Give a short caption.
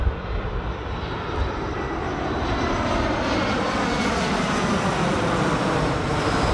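Jet airliner engines on final approach, a steady roar.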